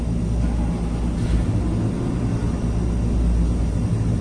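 Room air conditioner running with a steady low hum. Two faint, brief hissing swishes come about one and a half seconds in and near the end.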